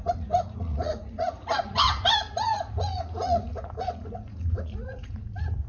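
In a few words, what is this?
puppy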